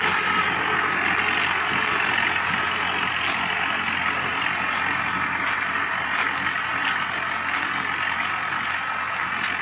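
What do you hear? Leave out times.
Hindustan tractor's diesel engine running steadily as it pulls a land leveler across dry soil, fading slowly as it moves away.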